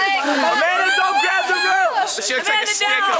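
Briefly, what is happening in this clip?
Overlapping voices of a group of young people.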